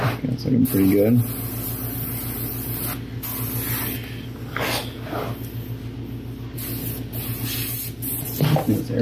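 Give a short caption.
Airbrush spraying paint in repeated on-off bursts: a high hiss that starts and stops as the trigger is worked, with short pauses between passes. A steady low hum runs underneath.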